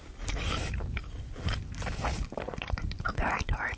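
Close-miked ASMR sounds: irregular wet mouth clicks and crackles, with soft handling of a squishy toy ball beside the microphone. The sharpest clicks come near the end.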